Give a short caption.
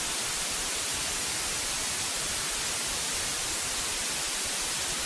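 Analog cassette tape hiss, a steady, even hiss that is brightest in the treble, with no change or break.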